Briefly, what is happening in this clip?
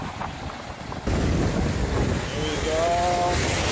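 Ocean surf washing in around the recordist in shallow water.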